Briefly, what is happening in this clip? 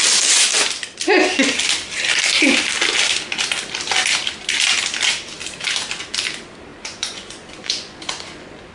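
Plastic stretch wrap and packing tape on a cardboard box crinkling and tearing as it is pulled and cut open with scissors.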